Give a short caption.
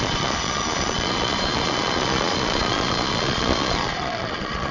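RC model airplane's motor and propeller running steadily, with a high whine of several held tones over rushing wind noise, heard from the plane's onboard camera.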